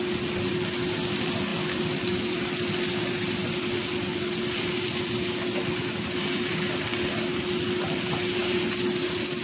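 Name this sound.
frying food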